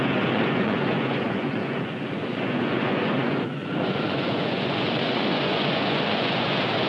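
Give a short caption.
Rocket sled's rocket motors firing.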